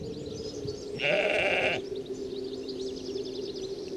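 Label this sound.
sheep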